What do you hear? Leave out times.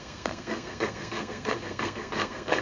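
A tiny gold earring scraped back and forth on a black touchstone to leave a streak of metal for acid testing.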